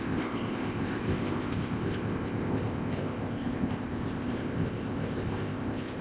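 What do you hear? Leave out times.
DD51 diesel locomotive hauling flat wagons: a steady rumble of engine and running gear, with wheels clicking over rail joints.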